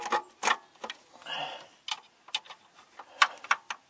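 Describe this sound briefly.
Irregular sharp metallic clicks and clinks of hand tools working on the underside of a car while a starter is being fitted.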